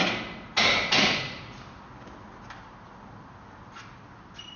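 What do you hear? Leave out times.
Steel barbell set back onto the metal hooks of a squat rack.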